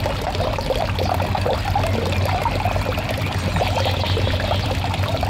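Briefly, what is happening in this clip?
Water steadily trickling and pouring in an aviary pond.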